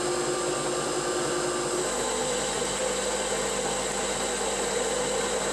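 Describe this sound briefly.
CNC-converted 9x20 benchtop metal lathe running its program: the spindle turns steadily while the axis motors drive the tool through its moves.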